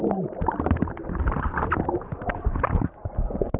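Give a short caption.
Muffled underwater sound of a camera held under a bubbling pool: gurgling bubbles and water moving, with many small sharp clicks against the housing.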